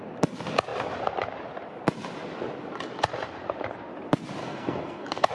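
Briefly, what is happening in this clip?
Fireworks display.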